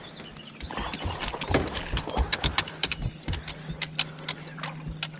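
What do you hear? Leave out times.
Irregular knocks and clicks of handling on a bass fishing boat.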